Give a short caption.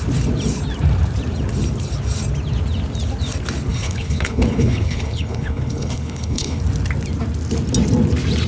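Live chickens clucking now and then in the background. Over them come the rustles and small clicks of a plucked chicken carcass being pulled apart by hand on a plastic sheet.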